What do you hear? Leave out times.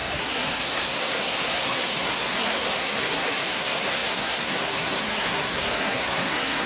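Rushing water of a mountain waterfall and rocky stream.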